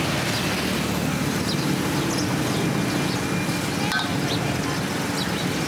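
Busy street ambience: a steady din of motor traffic and engines, with one brief clink about four seconds in.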